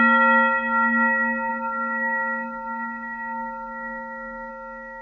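Electric guitar's last note ringing out after the playing stops, one sustained pitched tone fading slowly away over several seconds.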